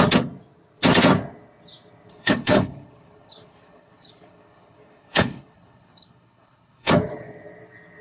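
A series of about six sharp knocks or clanks at irregular intervals, several leaving a brief faint ringing after them, with near quiet in between.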